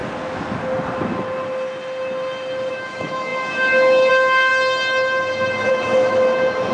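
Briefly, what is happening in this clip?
Fulton T-128 outdoor warning siren sounding a steady wail for a tornado warning.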